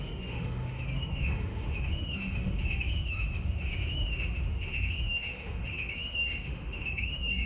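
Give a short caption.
Freight cars (tank cars and covered hoppers) rolling past on the rails with a steady low rumble.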